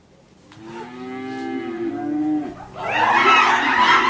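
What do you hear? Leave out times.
Cattle mooing.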